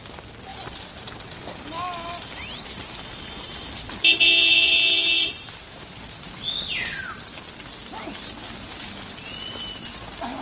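A vehicle horn honks once, a steady note lasting just over a second, about four seconds in, over a steady high hiss. A few short gliding calls come before and after it.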